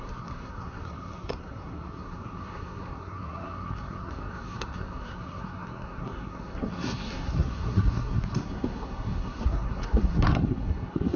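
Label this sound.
fish splashing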